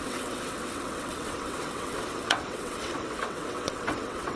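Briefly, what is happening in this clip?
Noodles sizzling and frying in a pan on a Primus propane camp stove, over a steady hiss.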